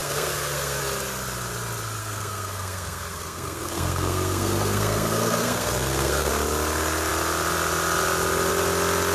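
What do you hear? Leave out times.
BMW R1200RT's boxer-twin engine under way through a run of bends, its revs rising and falling over and over as the throttle is opened and closed, over a steady hiss of wind.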